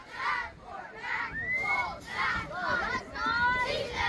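A squad of middle-school cheerleaders shouting a cheer together, in short rhythmic bursts.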